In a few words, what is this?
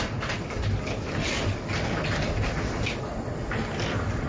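model train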